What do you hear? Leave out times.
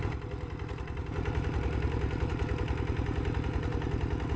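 Quick G3000 two-wheel hand tractor's single-cylinder diesel engine running steadily under load as its cage wheels plough through paddy mud, with a few brief dips in level.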